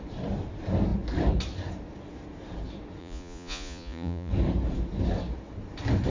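A cloth wiping carved wooden lattice panels: irregular rubbing with dull wooden knocks and a few sharp clicks as the panels shift in their frame.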